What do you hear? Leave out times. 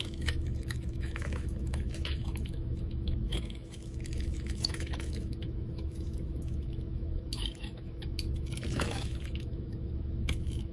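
Bars of soap being cut and scraped with a knife blade.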